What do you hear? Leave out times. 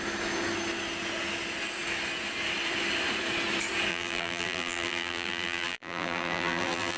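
Metal lathe running with a steady motor hum, its chuck turning a bush.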